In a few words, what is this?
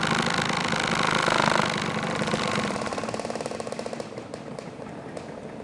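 scooter engine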